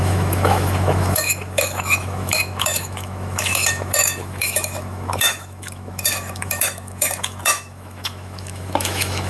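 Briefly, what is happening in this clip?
Metal spoon and fork clinking and scraping against a ceramic plate while eating: irregular sharp clicks, with a few quieter stretches between them.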